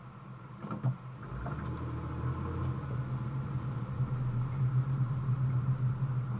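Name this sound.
car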